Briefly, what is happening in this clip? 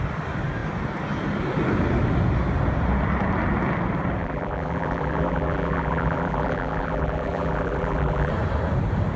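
Four Blue Angels F/A-18 Hornet jets flying over in diamond formation with a loud jet roar.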